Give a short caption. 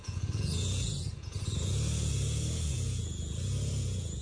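Car engine running hard under acceleration.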